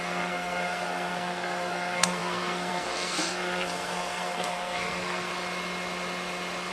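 Small battery-powered handheld fan running with a steady, even hum, held up close to the face.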